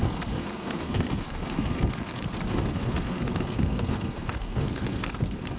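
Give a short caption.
Dog sled moving over packed snow behind a running husky team.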